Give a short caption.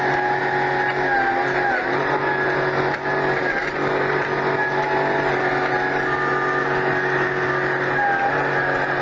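Bobcat 553 skid-steer loader's engine running steadily under load, with a few slight shifts in pitch.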